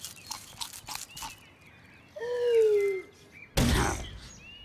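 A window slamming shut with one loud thunk about three and a half seconds in. Before it come a few light clicks and a short falling cry.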